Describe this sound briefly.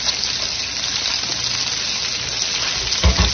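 Diced bacon and bell peppers sizzling and crackling in a nonstick skillet as a wooden spatula stirs them.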